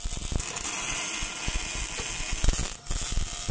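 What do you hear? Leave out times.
Arc welding on a steel car subframe.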